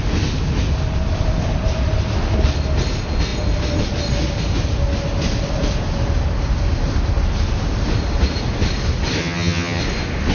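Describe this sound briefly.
Freight cars of a Union Pacific manifest train (tank cars, covered hoppers and boxcars) rolling past with a steady heavy rumble and continual clacking of steel wheels on the rails.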